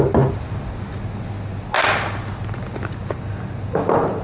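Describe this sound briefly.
Small clicks and scratches of hand work on a shoe at a cobbler's bench.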